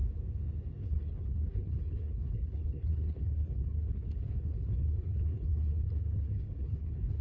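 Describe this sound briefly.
Moving train heard from inside the coach: a steady low rumble of wheels on the track, with scattered clicks and rattles.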